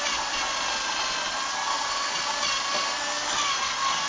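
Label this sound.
electric drill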